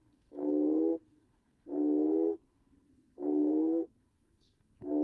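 Male red toad (Schismaderma carens) calling to attract mates: a low pitched call under a second long, repeated steadily about every one and a half seconds, its throat sac swelling with each call.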